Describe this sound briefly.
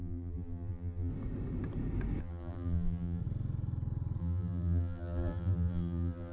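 Yamaha MT-15's 155 cc single-cylinder engine running as the motorcycle is ridden along, growing steadily louder.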